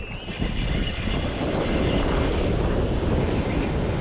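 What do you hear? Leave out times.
Wind buffeting the microphone over the rush of surf breaking on the shore.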